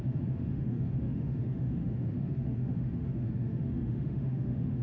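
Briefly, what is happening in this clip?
Steady, even drone of an airliner cabin in flight: jet engine and airflow noise heard from a passenger seat, low and unchanging.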